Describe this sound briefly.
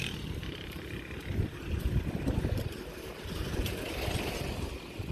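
Road traffic rumbling past.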